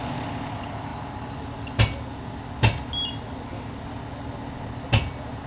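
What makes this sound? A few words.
truck engine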